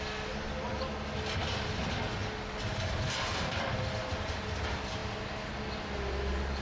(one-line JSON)
{"title": "Sikorskiego, Gorzów Wielkopolski, Polska - Renovations in the city.", "date": "2020-04-23 15:44:00", "description": "Noises of the renovation works in the city centre. Some heavy machinery in the background.", "latitude": "52.73", "longitude": "15.23", "altitude": "25", "timezone": "Europe/Warsaw"}